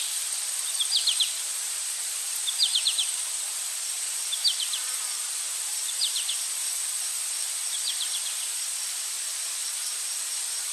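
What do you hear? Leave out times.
Insects, cricket-like, chirping and trilling: a steady high-pitched trill.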